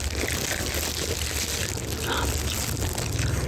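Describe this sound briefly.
Close-miked eating of sauced chicken hot wings: irregular bites, chewing and wet mouth clicks, with the crinkle of disposable plastic gloves. A low steady hum runs underneath.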